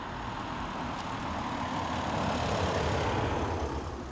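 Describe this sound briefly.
Race escort motorcycles and a car driving past.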